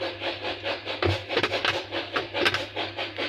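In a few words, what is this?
washing machine pulsator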